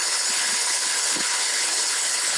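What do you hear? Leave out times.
Handheld hair dryer blowing at a steady pitch, a thin whine running through the rush of air.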